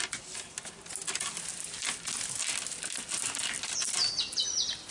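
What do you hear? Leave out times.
A cast net being lifted and shaken out over wet concrete: irregular bursts of rustling, wet slapping and rattling from the mesh and its weighted edge, with caught fish flapping in it.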